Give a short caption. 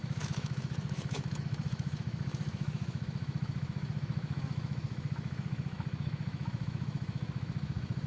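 Small engine of an irrigation water pump running steadily at a distance, a constant low drone. A few faint clicks now and then.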